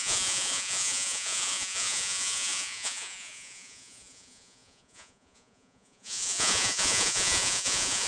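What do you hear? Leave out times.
Hand-held grinder working steel tubing in several long runs with short pauses.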